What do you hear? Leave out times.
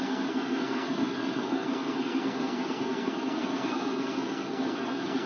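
Steady low mechanical hum at a constant pitch and level, like an idling engine or running machinery.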